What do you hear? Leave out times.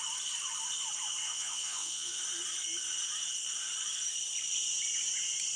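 Steady, high-pitched drone of forest insects, with scattered short bird calls.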